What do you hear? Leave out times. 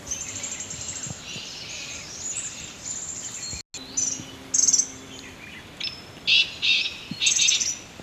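Several wild birds chirping and singing.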